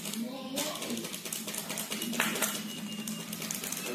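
Plastic sachet crinkling and crackling in the hands as it is handled, with indistinct voices in the background.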